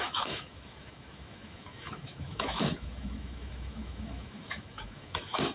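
Fortune-telling cards being drawn and laid down one at a time on a wooden table: short soft slaps and slides of card on wood, two close together just after the start, one about two and a half seconds in and one near the end.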